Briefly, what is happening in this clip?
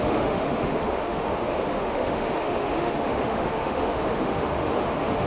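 Ocean surf washing steadily against the rocky shore, with some swell running.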